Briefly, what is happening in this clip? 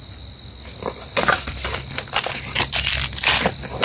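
Rustling and crinkling of a hand rummaging through a gear bag, with scattered irregular clicks and knocks.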